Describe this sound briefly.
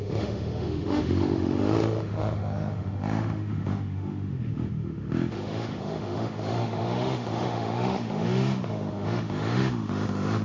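Several trail motorcycles revving as they climb a muddy track.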